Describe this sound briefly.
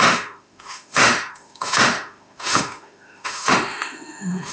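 Kitchen knife slicing through fresh rhizomes onto a plastic cutting board.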